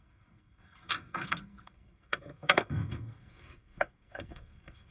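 Handling noise: scattered sharp clicks and knocks with brief rustles, from hands working on a motorcycle carburetor and its parts. The loudest knocks come about a second in and near three seconds.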